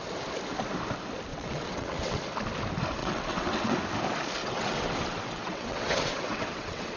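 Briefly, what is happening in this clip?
Sea surf washing against shoreline rocks, a steady rushing noise, with wind buffeting the microphone.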